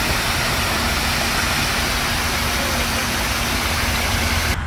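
Steady rushing of water pouring from a rock fountain's spouts and splashing into a pond, cutting off suddenly near the end.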